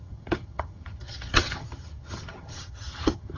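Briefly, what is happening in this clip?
A cash envelope binder with a glitter cover being handled and opened: a few faint, separate clicks and taps.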